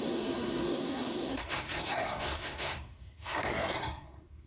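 TIG welding arc on stainless steel hissing steadily for about a second and a half, then cutting off. After it comes rubbing and scraping in two bursts as the welded stainless piece is handled on the steel welding table.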